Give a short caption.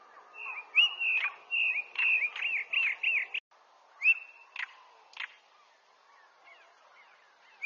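Male stonechat calling: short rising whistles mixed with sharp ticking clicks.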